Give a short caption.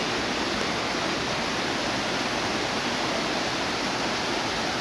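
Fast-flowing floodwater of a swollen river rushing and churning past bridge piers: a steady, even rush of turbulent water.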